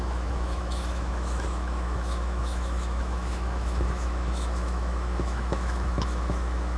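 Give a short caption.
Dry-erase marker writing on a small whiteboard, a run of soft scratchy strokes over a steady low hum.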